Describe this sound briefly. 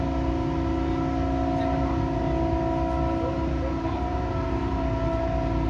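Steady drone of a ship's machinery on the foredeck of a tanker: a low rumble with several steady humming tones over it that does not change.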